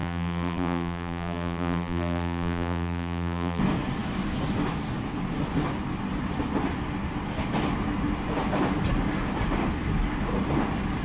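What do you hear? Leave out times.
Running noise inside a JR Central 313 series electric multiple unit at speed: a steady rumble of wheels on rail with scattered clacks over the rail joints.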